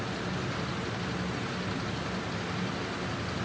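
Black domestic sewing machine running steadily as a seam is stitched through cloth, a continuous mechanical hum.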